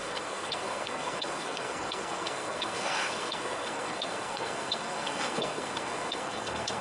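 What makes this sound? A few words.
turn signal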